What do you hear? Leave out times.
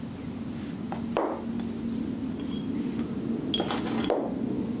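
Steel head bolts clinking and knocking as they are drawn out of a Ford 2.3L cylinder head and set down one by one: a string of separate sharp clinks, some with a short metallic ring.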